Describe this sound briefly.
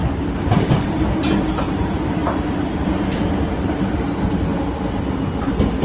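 Meitetsu 5000 series electric train heard from inside a passenger car at speed.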